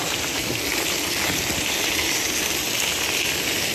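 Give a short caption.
Bicycle tyres rolling over a gravel trail: a steady crunching hiss.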